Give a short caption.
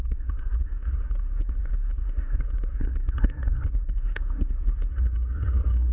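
Jeep engine running at low speed as it crawls over a rough, rocky dirt trail, heard as a heavy low rumble through the hood. Scattered sharp knocks and clunks from the body and suspension come over the rocks.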